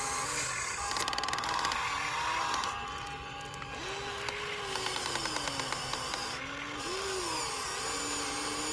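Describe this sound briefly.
Small electric motors of remote-control toy vehicles whining, the pitch rising and falling over and over as they speed up and slow down. The sound breaks off and resumes several times.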